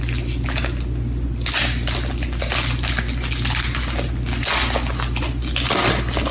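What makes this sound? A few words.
card pack wrapper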